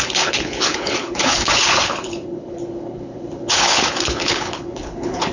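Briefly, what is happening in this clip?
Aluminium foil crinkling and rustling while a rotisserie spit fork is handled over it, with light metal clicks and scrapes as the fork slides along the spit.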